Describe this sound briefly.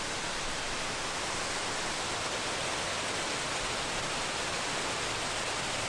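Rushing water, a steady loud rush with small swells in level.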